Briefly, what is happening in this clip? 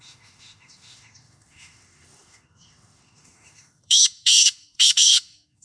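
A bird calling.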